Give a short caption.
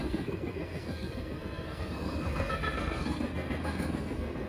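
Freight cars of a long manifest train rolling past, their steel wheels clattering on the rails in a repeating clickety-clack over a steady rumble. Brief faint high squeals come from the wheels a couple of times.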